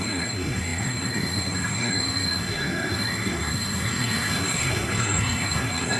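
Motor and propeller of a park-scale RC model airplane whining in flight, growing a little louder and sliding in pitch about four seconds in as it passes closer, over low wind rumble on the microphone.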